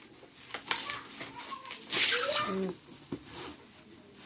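Plastic bubble wrap rustling and crinkling in a few short scrapes as it is pulled off a cardboard box, with a brief vocal sound a little past the middle.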